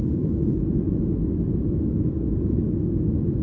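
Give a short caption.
Steady, deep cabin noise inside a Boeing 737 jet airliner climbing after takeoff: the engines and airflow heard from a window seat over the wing, even and unchanging throughout.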